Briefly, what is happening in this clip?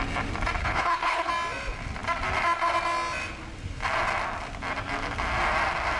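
Car-alarm siren sounds played through horn loudspeakers mounted on a car's roof.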